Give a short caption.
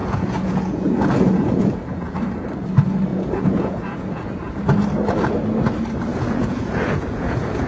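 Mountain coaster cart running along its metal rails.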